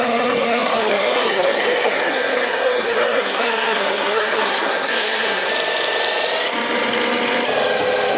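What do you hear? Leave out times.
Restaurant kitchen clatter with scattered light knocks.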